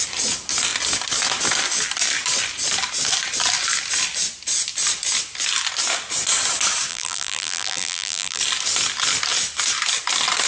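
Rapid, irregular mechanical clicking over a hiss, from hand work on a car's rear drum brake.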